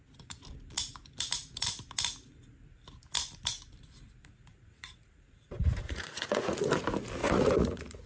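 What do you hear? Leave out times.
Clear plastic packaging bags crinkling and being torn open by hand, in two long stretches of rustling and ripping. These follow a few sharp clicks.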